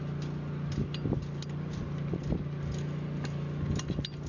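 Scattered metal clicks and knocks as the parapet wall anchor's sliding bracket is adjusted by hand and its retaining pin handled, over a steady low hum.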